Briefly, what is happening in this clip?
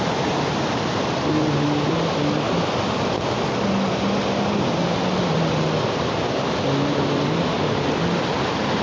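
Small waterfall pouring over rocks into a pool, with the stream running high and fast between boulders after rain. It makes a steady, even rush of water.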